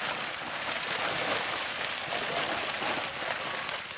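Many fish thrashing at the surface inside a seine net drawn tight in shallow pond water: dense, continuous splashing with no let-up.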